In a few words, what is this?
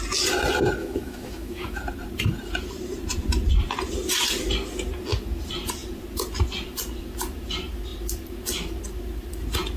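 clicks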